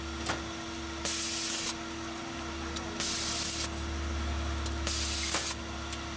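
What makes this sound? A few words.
spray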